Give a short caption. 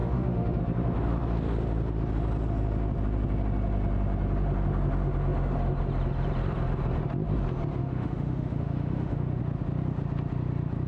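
Yamaha MT-09's 847 cc inline-three running through an Akrapovic carbon full-system exhaust with no dB killer, while riding.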